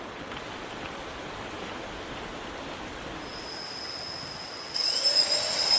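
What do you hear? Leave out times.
A steady background hiss.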